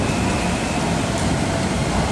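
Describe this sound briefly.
Steady rumble at a railway platform from a standing Keikyu New 1000 series electric train, with some wind noise on the microphone.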